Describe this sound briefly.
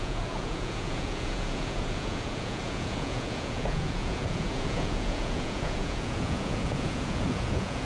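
Steady rushing roar with wind buffeting the microphone, heavy and uneven in the low end.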